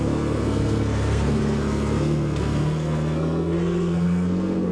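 1986 Nissan 4x4 pickup's 3-litre V6 running under load, heard from inside the cab, its note climbing slowly and steadily.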